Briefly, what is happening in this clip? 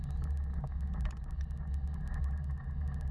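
Steady low rumble of a Taga 2.0 cargo bike rolling along a path, picked up by a camera mounted on the bike's front, with wind on the microphone.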